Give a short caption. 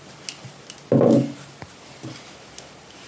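Rusty steel parts of a 1930s IXION hand breast drill being handled and taken apart.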